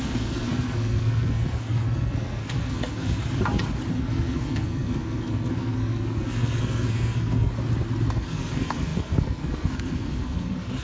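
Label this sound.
outboard motor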